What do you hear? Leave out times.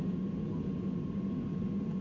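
Jet airliner cabin noise heard from a window seat: a steady rumble of engines and airflow.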